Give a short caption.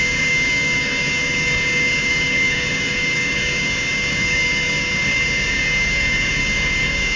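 Cabin noise inside an AW101 Merlin rescue helicopter in flight: a steady drone with several high gearbox whine tones.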